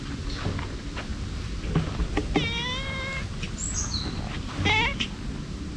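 A cat meowing twice: one drawn-out meow about two seconds in, then a shorter, wavering meow about two seconds later.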